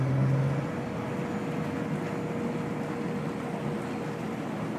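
Bestway Lay-Z-Spa Paris inflatable hot tub's bubble blower running with a steady rush like a shop vac, air churning through the water. A low hum drops away about a second in, and a faint steady whine runs beneath until near the end.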